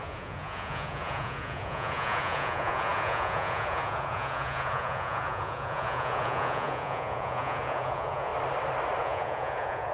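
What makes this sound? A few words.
jet engine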